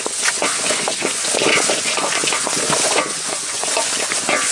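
Gloved hands mixing raw chicken feet with flour in a large metal basin: an irregular run of clicks and rustles as the feet tumble against each other and the basin.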